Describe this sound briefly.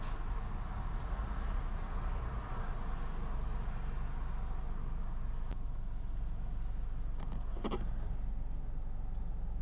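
Car engine idling, heard from inside the cabin as a steady low rumble.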